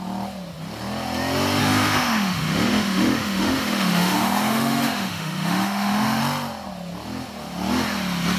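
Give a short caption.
2024 Polaris Sportsman XP 1000 ATV's twin-cylinder engine under way, revving up and easing off again and again.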